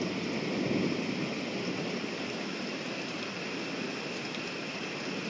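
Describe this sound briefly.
Steady rain falling through the night.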